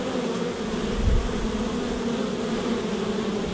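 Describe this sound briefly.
Many honey bees buzzing together.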